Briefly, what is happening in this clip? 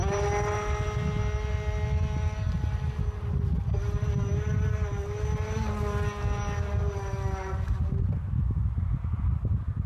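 Electric motor of a radio-controlled mini eco racing boat whining as it runs in bursts.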